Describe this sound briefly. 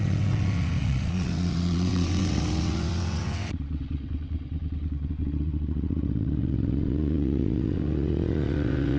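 2009 Ducati Monster 696's air-cooled L-twin engine, heard through an aftermarket exhaust, revving and accelerating as the motorcycle is ridden. The pitch climbs and drops several times as it pulls through the gears.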